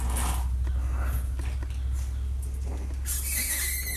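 A steady low hum under faint scuffling and soft taps from Boston Terrier puppies playing with plush toys on carpet; a hiss sets in about three seconds in.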